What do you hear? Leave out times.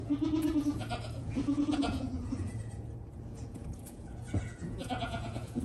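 Goats bleating.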